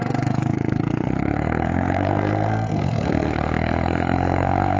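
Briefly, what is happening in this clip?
Motorcycle on the move, heard from the rider's microphone: steady wind and road noise.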